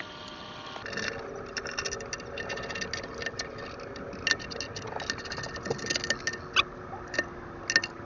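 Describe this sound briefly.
Scattered light clicks and taps of small hardware being handled and fitted at a stainless steel sea chest.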